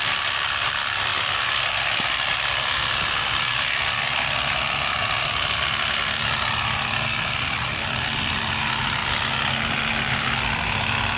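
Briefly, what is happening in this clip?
Corded electric animal clippers running steadily as they shear the hair on a donkey's leg.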